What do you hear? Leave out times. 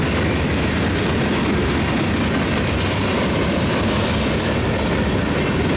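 Union Pacific freight train's boxcars and tank cars rolling past close by: a loud, steady rumble and clatter of steel wheels on the rails.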